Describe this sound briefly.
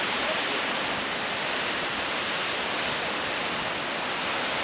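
Steady rushing of white water cascading down a rocky mountain creek waterfall.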